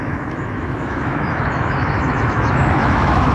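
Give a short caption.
Road traffic: a car approaching on the road.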